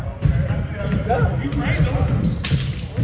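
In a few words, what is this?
basketball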